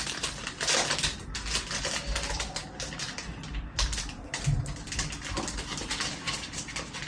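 Chocolate bar wrapper crinkling and crackling as it is opened by hand: an irregular run of quick small clicks.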